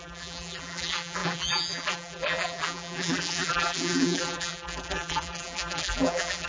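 A dog vocalizing softly: a few short, low calls, with a louder, rougher stretch a little past the middle, and scattered clicks and taps.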